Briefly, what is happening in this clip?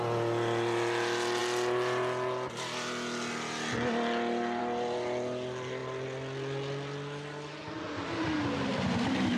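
Naturally aspirated V8 formula race cars at speed on track, more than one at a time, their high-revving engine notes falling and rising in pitch as they go by and change speed.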